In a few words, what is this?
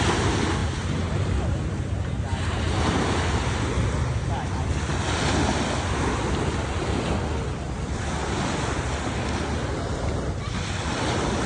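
sea waves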